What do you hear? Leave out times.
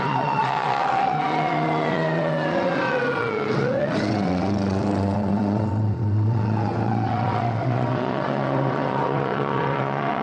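Several emergency sirens sounding at once.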